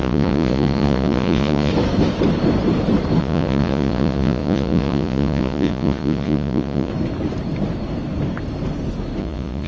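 Three-foot narrow-gauge boxcars and passenger coaches rolling past, their wheels clattering over the rail joints in a quick, uneven rhythm. The clatter fades as the last coaches go by.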